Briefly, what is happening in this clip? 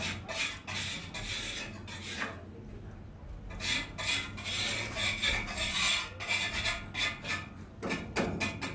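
Hand hammering at a building site.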